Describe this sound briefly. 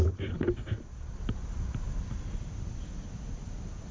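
DeWalt 20V MAX impact driver driving deck screws into a wooden deck board in two bursts.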